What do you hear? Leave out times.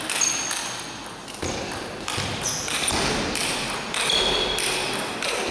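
Table tennis rally: the ball clicking off the paddles and the table in quick succession, with short high squeaks of shoes on the court floor as the players move.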